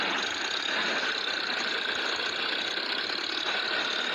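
Compact farm tractor's diesel engine running steadily, close by.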